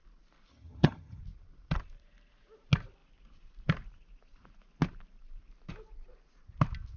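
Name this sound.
shovel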